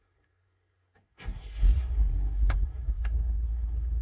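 1990 Chevy pickup engine started on the key of an aftermarket dash-mounted ignition switch: a small click, then the engine catches suddenly, rises briefly and settles into a steady idle.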